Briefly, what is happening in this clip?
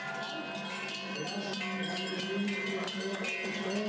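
Many cowbells on a herd of cattle clanging and ringing together, a dense, continuous jangle of overlapping bell tones as the cows walk along.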